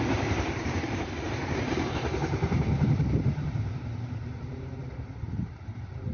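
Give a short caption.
Diesel-hauled passenger train passing at speed: the rumble builds as the locomotive nears.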